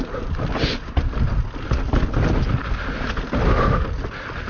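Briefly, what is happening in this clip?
Mountain bike riding down a rough enduro trail, heard from on the bike: a steady rush of wind and tyre noise with constant short rattles and knocks from the bike over the bumps.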